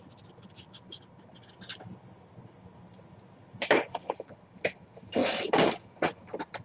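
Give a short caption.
Cardboard puck boxes being handled on a table: light scratching and scraping.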